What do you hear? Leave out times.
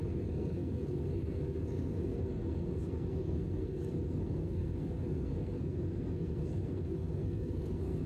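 Jet airliner cabin noise during descent: the steady, loud rumble of the engines and the airflow over the fuselage, heard from a window seat over the wing.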